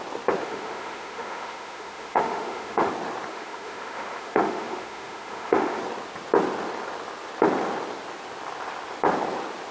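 Aerial firework shells bursting: about nine sharp bangs at uneven gaps of roughly a second, each trailing off in an echo.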